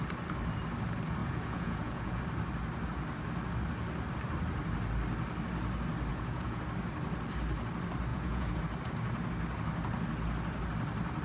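Laptop keyboard keys being typed on: irregular clusters of light, sharp clicks over a steady low rumble.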